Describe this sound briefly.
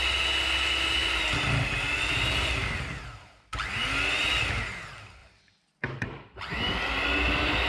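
A few light knocks and clatters.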